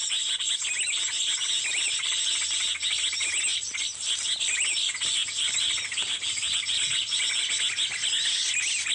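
Small birds chirping and twittering in quick, overlapping calls, over a steady high-pitched insect buzz.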